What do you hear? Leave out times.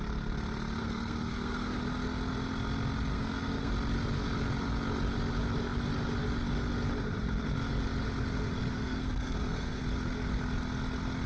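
Racing kart engine running close up, a steady high engine note that holds its pitch with little change.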